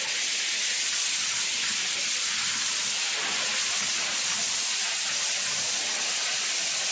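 Steady, hissing rush of wind over an open-top convertible driving at speed, with no breaks or separate events.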